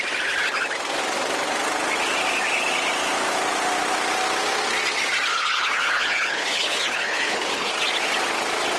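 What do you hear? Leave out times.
Go-kart engine running hard, its pitch dropping and climbing again a few times as the kart slows and accelerates.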